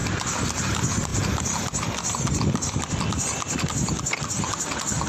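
Horse hooves clip-clopping on an asphalt road as a horse walks along, a quick run of hard knocks.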